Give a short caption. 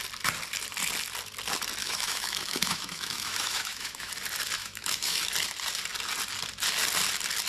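Clear plastic wrapping crinkling and rustling as it is pulled off a small cardboard box and crumpled by hand, a dense run of crackles with sharp snaps.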